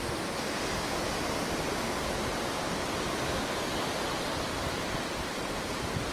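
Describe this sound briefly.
Ocean surf breaking on a beach, with wind blowing across the microphone: a steady, dense rush of noise that never lets up.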